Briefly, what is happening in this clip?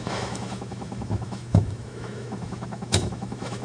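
Scattered small clicks and knocks of a 1/50 scale die-cast concrete mixer model's plastic and metal chute parts being handled and set in place.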